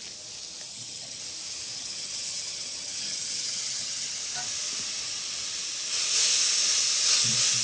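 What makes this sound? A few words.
sizzling steak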